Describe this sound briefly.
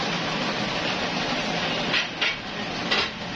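Steady machine noise from a rubber injection molding machine running.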